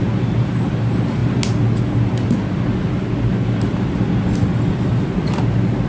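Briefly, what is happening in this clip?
A steady low mechanical hum under sharp clicks and taps of scissors snipping the sealing tape on a cardboard phone box and the box being handled.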